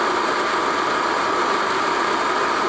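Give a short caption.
Film projector running steadily: an even mechanical whirr and rattle of the motor and film transport that does not change.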